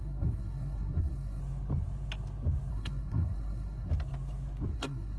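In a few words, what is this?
windshield wiper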